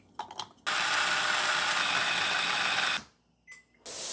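Small electric food chopper: a few light knocks as pieces drop into its bowl, then the motor runs steadily for about two seconds and stops. Near the end a single short beep from a microwave keypad, followed by a steady rushing noise.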